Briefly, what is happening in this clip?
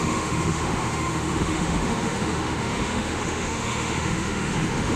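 Sonalika 50 RX Sikandar tractor's diesel engine running steadily under load while working a Shaktiman rotavator through wet paddy mud.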